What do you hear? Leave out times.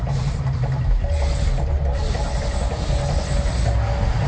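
The Mirage volcano eruption show: a loud, continuous low rumble with a steady hiss as flames burst from the peak and the gas fire shooters flare on the lagoon.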